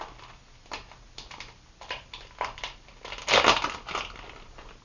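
Plastic packaging of a soft-plastic fishing bait crinkling as it is handled, in scattered short crackles, with a louder rustle about three and a half seconds in.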